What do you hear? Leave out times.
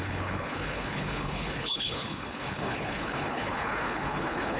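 A diesel railcar, the former Sanriku Railway 36-type, passes close with its engine running.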